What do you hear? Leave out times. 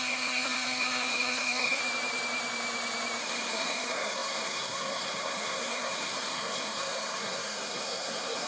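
CAT DX12 cordless drill in drill mode, running continuously against a dynamometer's increasing load. Its motor whine drifts slowly down in pitch as the load builds and the speed falls.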